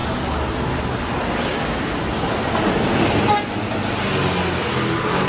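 Steady road traffic noise from a busy street, with one brief sharp sound about three seconds in.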